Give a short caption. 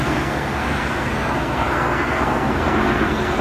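Police helicopter flying overhead.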